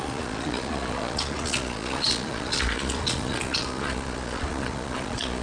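Mouthfuls of whole steamed veg momos being chewed: wet, squishy smacks and short irregular mouth clicks. The dumplings are hot enough that the eater chews with the mouth open.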